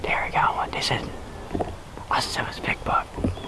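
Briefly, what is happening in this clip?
A person whispering close to the microphone in short bursts, with brief pauses between phrases.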